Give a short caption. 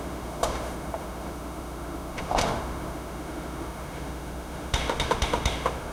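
Light, scattered clicks and taps of plastic and metal parts being handled in a Pioneer PD-DM802 CD changer's disc-magazine mechanism, which is jammed by a stuck disc tray.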